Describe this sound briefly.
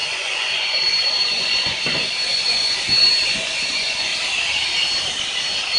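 Electric air blower running steadily with a high whine, blowing air into a large plastic inflatable blue whale as it fills.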